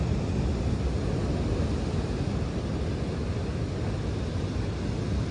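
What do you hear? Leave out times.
Ocean surf washing steadily on a sandy beach, mixed with wind buffeting the microphone, a continuous rushing noise heaviest in the low end.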